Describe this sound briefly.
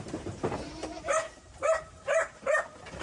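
Goats bleating.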